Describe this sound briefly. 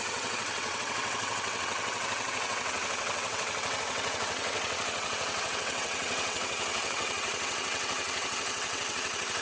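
Honda CBF250's single-cylinder four-stroke engine idling steadily.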